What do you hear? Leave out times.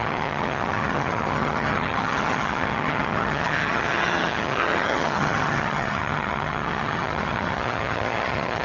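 City street ambience with steady traffic noise.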